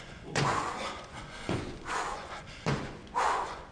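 Sneakers landing on a wooden gym floor during barbell jump squats: three thuds a little over a second apart, with hard breaths between them.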